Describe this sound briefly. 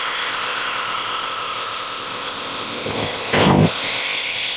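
Three-head rotary electric shaver switched on and running with a steady buzz.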